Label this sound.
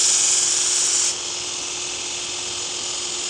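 belt grinder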